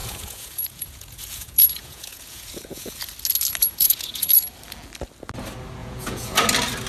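Spent brass shell casings picked up from the grass and clinking together in a hand: a scatter of small, sharp, ringing metallic clinks. After a cut about five seconds in, a low steady hum and two knocks of bottles being handled on a shelf.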